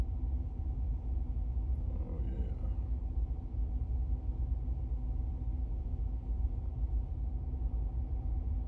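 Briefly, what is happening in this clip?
Towboat's diesel engines running steadily, heard from the pilothouse as a low rumble with a steady hum.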